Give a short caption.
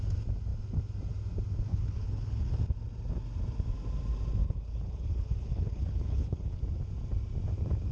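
Heavy wind noise on the microphone over a Suzuki DL650 V-Strom's V-twin engine running steadily while the bike is ridden.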